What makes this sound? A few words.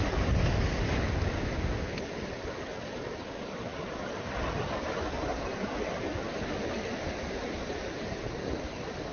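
ocean surf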